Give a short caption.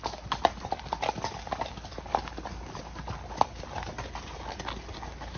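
Several horses' hooves clip-clopping on a tarmac lane, an uneven stream of sharp clicks from more than one horse.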